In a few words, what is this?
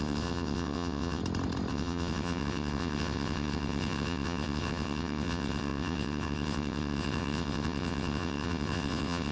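chainsaw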